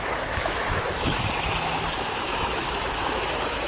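Shallow creek water running and rippling over rocks, a steady even rush.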